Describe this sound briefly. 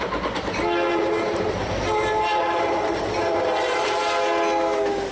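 EMD GP40-2 diesel locomotives running light at speed, with engine rumble and wheels clattering over the rails. The lead unit's multi-note air horn sounds a short blast.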